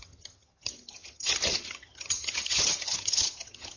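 Clear plastic wrapping crinkling and tearing as it is pulled off a round candy container, loudest from about one and a half seconds in until near the end.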